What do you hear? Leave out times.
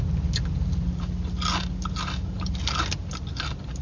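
Close-up chewing and crunching of SunChips multigrain chips and chip crumbs.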